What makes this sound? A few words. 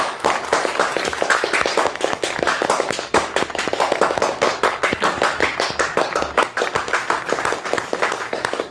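applause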